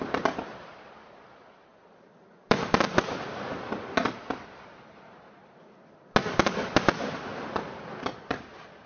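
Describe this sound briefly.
Aerial firework shells bursting in volleys.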